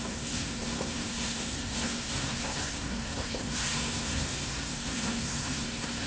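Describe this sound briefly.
Carp tail pieces sizzling in hot oil in a wok as they are browned, stirred and turned with a wooden spatula that knocks against the pan now and then.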